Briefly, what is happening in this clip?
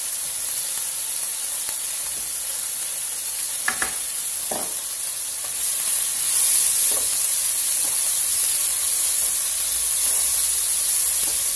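Chicken and vegetables sizzling steadily as they sauté in a frying pan, with a few brief clicks of a utensil against the pan.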